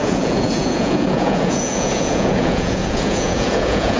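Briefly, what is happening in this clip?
Covered hopper freight wagons rolling past at close range: a steady, loud rumble of wheels on rail, with several short high squeals from the wheels.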